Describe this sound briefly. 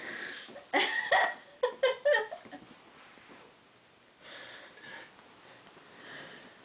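A person's breathy wheezing.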